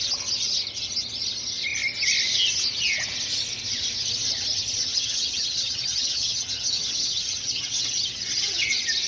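Birds chirping and calling in a dense, steady high-pitched chorus, with a few clearer chirps about two seconds in and again near the end.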